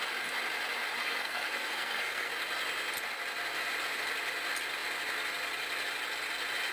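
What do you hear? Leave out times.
Milling machine spindle running with a Tapmatic 30X self-reversing tapping head, a steady mechanical whir of the spindle and the head's gears made up of several steady tones over a hiss. It starts abruptly and stays even throughout.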